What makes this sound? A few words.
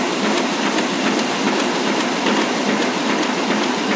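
printing machine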